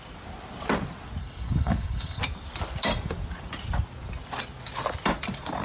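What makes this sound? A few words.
knocks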